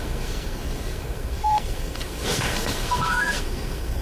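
Smartphone beeps as a call is placed: one short beep, then about a second and a half later a quick run of short beeps stepping up in pitch. A soft click falls between them.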